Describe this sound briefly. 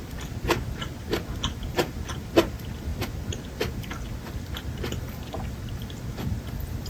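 Close-up chewing and biting of stir-fried onions and rice in oyster sauce.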